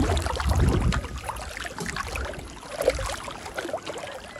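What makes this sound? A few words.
water splashing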